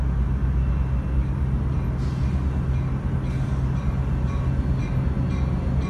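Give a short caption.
NCTD Coaster F40PH diesel locomotive pulling into the station.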